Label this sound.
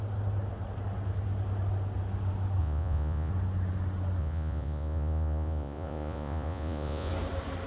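traffic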